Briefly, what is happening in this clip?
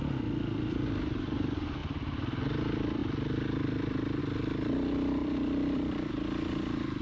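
Off-road dirt bike engine running under load on a rough trail.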